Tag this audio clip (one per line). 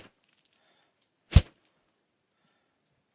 Hard
Slash
Fight
Fighting
Leg
Whoosh
Move
Hit
Fly-by
Punch
Attack
Swing